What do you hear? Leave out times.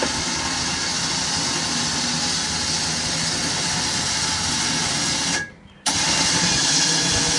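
A motor running steadily.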